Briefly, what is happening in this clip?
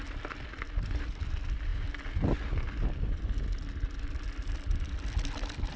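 Mountain bike riding over a dirt trail: tyres rumbling on the ground, with the bike rattling, wind on the microphone and a few sharp knocks along the way.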